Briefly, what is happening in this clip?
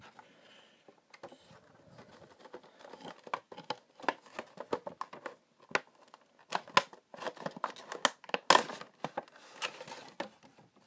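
A Funko Pop cardboard window box being opened by hand and the figure and plastic insert pulled out. Irregular scraping, crinkling and clicking of cardboard and plastic come in bursts.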